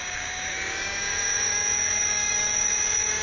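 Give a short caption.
450-size RC helicopter in an EC-135 scale body spooling up.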